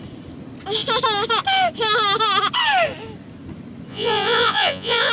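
A baby laughing in two bouts of high-pitched, rippling laughter, the first lasting about two seconds, the second starting near the end. A low, steady rumble of car road noise sits underneath.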